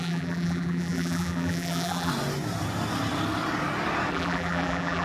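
A pack of dirt-track race cars running hard on the oval, their engines a steady loud din whose pitch rises and falls as the cars pass and get back on the throttle.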